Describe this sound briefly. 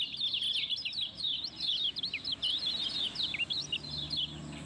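Several caged yellow white-eyes (kecial kuning) chirping in a fast, dense, overlapping chorus.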